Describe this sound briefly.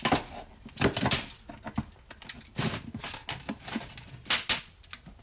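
Irregular sharp knocks and clatter of a pressure washer's hard plastic fuel tank and frame being handled and worked by hand, about a dozen loud hits spread unevenly.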